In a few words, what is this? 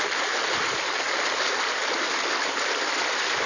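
flowing water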